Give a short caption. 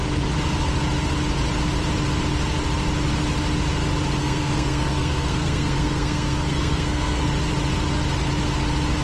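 Helicopter in flight: a steady, unchanging drone of engine and rotor, with a few fixed hum tones over an even rushing noise.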